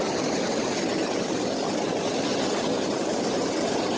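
Massage pool water jets churning the water in a steady, loud rush of bubbling.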